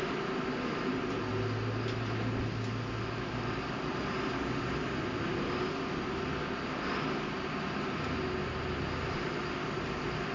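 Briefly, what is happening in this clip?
Steady drone of farm machinery as hay is dumped from a loader bucket into a Supreme vertical feed mixer wagon with its auger turning, mixing the first load on new knives.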